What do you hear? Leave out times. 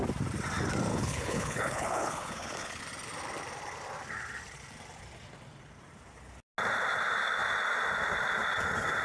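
Gauge 1 gas-fired live steam tank locomotive hissing.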